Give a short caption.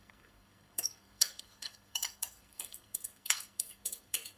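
Metal spoon scraping and clinking against a dish in short, sharp strokes, pushing diced vegetables off into a bowl of quinoa.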